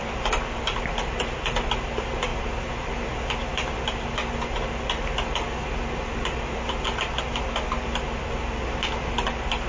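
Tandy TRS-80 Color Computer 2 keyboard being typed on: an irregular run of key clicks, over a faint steady hum.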